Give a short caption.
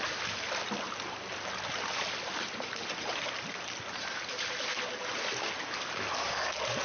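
Water splashing and sloshing as a group of elephant seal pups swim and thrash in a small pool, a continuous churn with many small sharp splashes.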